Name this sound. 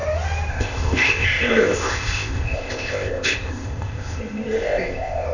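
cat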